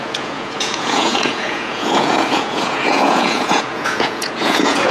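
Close-up eating sounds: slurping and chewing food taken from a small bowl with a spoon, in irregular bursts, with a few light clicks.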